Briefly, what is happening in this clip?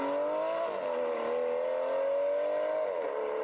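Aston Martin Vanquish V12 accelerating hard.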